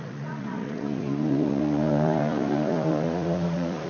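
An engine running close by at a steady pitch, growing louder over the first second and a half and then holding loud.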